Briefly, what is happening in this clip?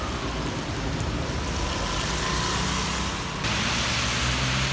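Road traffic in a downpour: car engines running in slow, queued traffic over a steady hiss of rain and tyres on water-covered asphalt.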